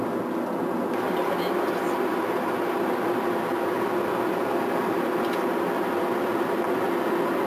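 Steady road and engine noise of a moving car, heard from inside the cabin, with a faint click about six and a half seconds in.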